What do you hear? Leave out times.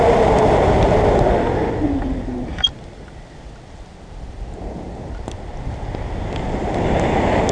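Airflow rushing over the microphone of a camera flying on a tandem paraglider, swelling and fading as the glider turns. A wavering whistle rides on it.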